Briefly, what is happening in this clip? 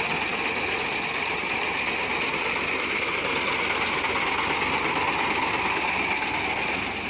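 Fiat 480 tractor's diesel engine running steadily under load while its front-mounted reaper cuts standing wheat, the cutter bar's fast clatter over the engine.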